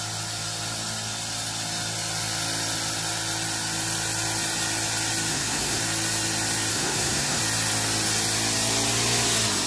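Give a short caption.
Small petrol engine of a backpack power sprayer running steadily at high pressure, with the hiss of its spray, growing gradually louder.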